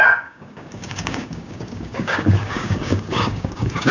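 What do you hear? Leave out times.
Small dogs, Miniature Pinschers and Chinese Cresteds, barking at play in short bursts.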